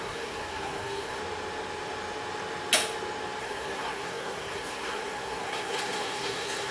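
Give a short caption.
Steady machine hum and hiss at a band saw blade butt-welding machine.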